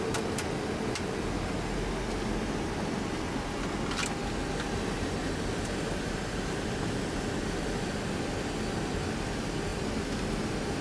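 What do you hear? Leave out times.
Steady cockpit noise of a Boeing 737-300 taxiing: its CFM56-3 engines running at low taxi power under the hiss of cockpit air. A faint steady hum comes and goes, and there are a few faint clicks.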